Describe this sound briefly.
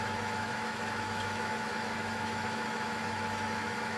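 Metal lathe running steadily, turning a steel workpiece in a plywood steady rest while the tool takes a cut and sheds stringy swarf. The machine hum is steady.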